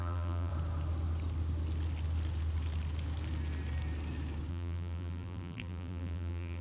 Burland Croft Trail, Trondra, Shetland Islands, UK - Seaweed, Shetland sheep, Arctic Terns
One of the things I have learnt in Shetland is that many crofters and farmers still supplement the diet that Shetland sheep enjoy on land with seaweed from the shoreline. At different points in the year either the seaweed is gathered in for the sheep, or they make their way down to the shore to eat the seaweed and though doing to glean some much-needed minerals for their diet. I have heard several accounts in the Tobar an Dualchais archives which refer to this practice, and Mary Isbister mentioned it to me too, while generously showing me all around the Burland Croft Trail. I was wondering if I might find some sounds which could describe in some way the relationship between seaweed and sheep. While exploring Tommy and Mary Isbister's land, I found that down by the shoreline, the seaweed was making exciting sounds. At each slight swell of the tide, millions of tiny, crackling-type bubbly sounds would rise up in a drift from the swirling wet leaves.
August 2013